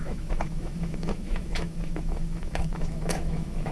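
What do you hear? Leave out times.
Close-miked chewing of a soft cream-filled bun, with many small wet mouth clicks and smacks in an irregular run.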